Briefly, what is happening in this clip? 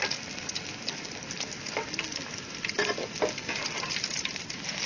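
Hot oil bubbling in a wok with steady sizzling and scattered sharp crackles and pops, as fried fish pieces drain above it in a wire strainer.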